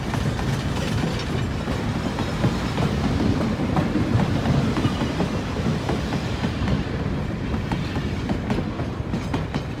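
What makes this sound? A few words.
steam train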